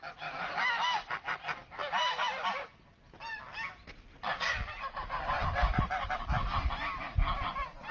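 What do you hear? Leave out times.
A flock of domestic geese honking, many birds calling over one another almost without pause.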